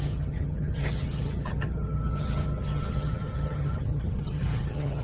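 Hyundai H1 Starex's electric side-mirror motor whining for about two seconds as the mirror glass is adjusted, over the steady low hum of the 2.5-litre turbo-diesel idling. A sharp click near the end.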